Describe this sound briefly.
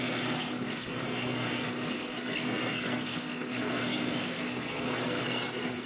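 Non-woven bag printing machine running steadily: a constant mechanical din with a low hum.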